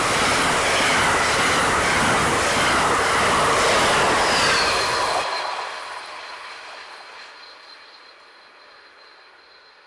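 Amtrak passenger cars passing close at speed: a loud, steady rush of wheels on rail and air that drops off sharply about five seconds in as the last car goes by, then fades as the train moves away, leaving a thin high steady tone.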